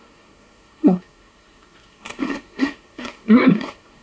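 A person biting into and chewing a crunchy oat-and-rice honey granola cluster, with a run of short crunches in the second half.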